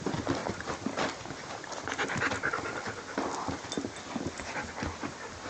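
Six-week-old Inuit sled dog puppies panting and scuffling as they play, with many small irregular clicks and knocks that thin out over the last couple of seconds.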